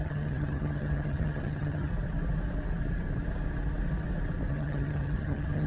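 Small farm tractor's engine running steadily while the front loader raises its bucket.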